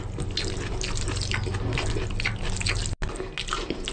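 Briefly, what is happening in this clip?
Close-up eating sounds: a bare hand squishing and mixing biryani rice with gravy and raita on a steel plate, with wet chewing and lip-smacking as mutton is bitten off the bone. Many short wet clicks over a low steady hum.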